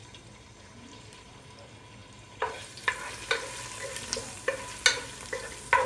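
Onion frying in hot oil, the sizzle starting about two and a half seconds in, with a wooden spatula knocking against the pan about twice a second as it stirs.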